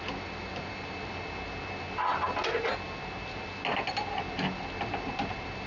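Metal clicks and scraping from a spanner on the collet nut of a CNC router spindle as a cutting bit is fitted and tightened: a cluster of scrapes and clicks about two seconds in, then a sharp click and a few lighter ticks.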